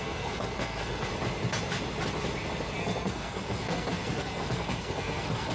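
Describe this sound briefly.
Sri Lanka Railways S14 diesel multiple unit running through a tunnel, heard from an open carriage door. A steady rumble of wheels on rail is overlaid by clickety-clack over rail joints.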